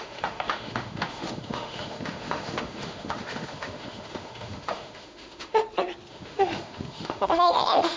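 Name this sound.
child voice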